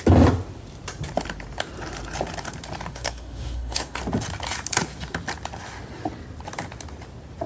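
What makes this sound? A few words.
card packs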